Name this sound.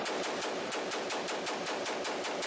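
gunfire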